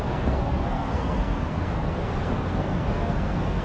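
Steady city street ambience: the low rumble of road traffic.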